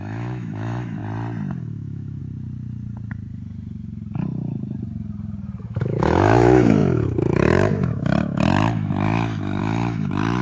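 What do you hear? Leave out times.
Dirt bike engine revving up and down as it is ridden around, its pitch rising and falling with each twist of the throttle.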